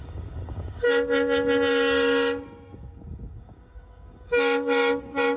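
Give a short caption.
Horn of an Indian Railways WDP4D diesel locomotive as the train pulls into the station.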